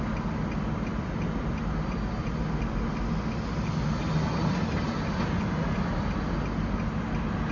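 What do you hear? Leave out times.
Steady road and engine noise heard inside a car cabin, with a light, regular ticking over it.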